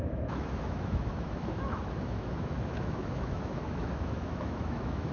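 Steady rush of whitewater tumbling over the rock ledges of a low waterfall on the Snake River.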